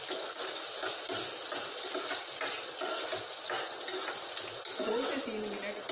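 Sliced onions frying in hot oil in a kadhai, sizzling steadily, while a spatula stirs them with repeated scraping strokes against the pan.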